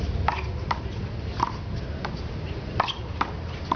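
Small rubber handball slapped by players' hands and smacking off the concrete wall and court during a one-wall handball rally. The sharp slaps come at uneven intervals, about six in four seconds, over a steady low background rumble.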